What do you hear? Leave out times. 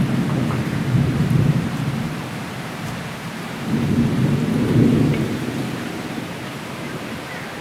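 Steady rain.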